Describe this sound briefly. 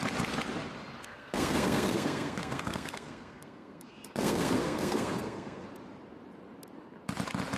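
A 188-shot 'Black Mamba' fireworks cake firing in rapid volleys of shots and bursts.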